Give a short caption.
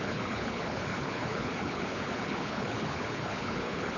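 Creek water rushing steadily over small waterfalls and rock cascades.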